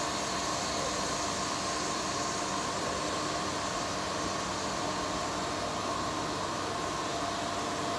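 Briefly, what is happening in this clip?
Steady hum and hiss of a large factory hall.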